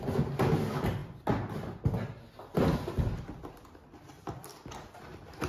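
Cardboard boxes being handled: box flaps and a flat cardboard lid scraping and knocking together in a series of irregular thumps and rustles, the loudest just before three seconds in.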